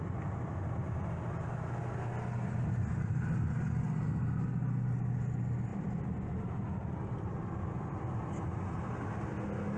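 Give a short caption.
Steady road and engine noise of a moving car, heard from inside the cabin at highway speed.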